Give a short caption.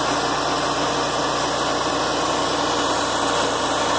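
Portable bandsaw sawmill running steadily: its gasoline engine holds an even speed while the band blade saws lumber from a poplar log.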